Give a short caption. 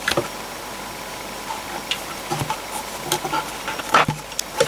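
Scattered clicks and knocks of plastic speaker parts and a circuit board being handled and fitted together during reassembly of a Sonos Play 1.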